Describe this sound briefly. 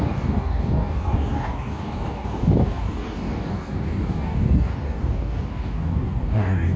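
Wind rumbling on the microphone over light city traffic.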